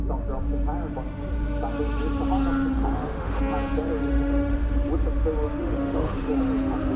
Silverstone Circuit, Towcester, UK - british motorcycle grand prix 2021 ... moto two ...
moto two free practice one ... maggotts ... olympus ls 14 integral mics ...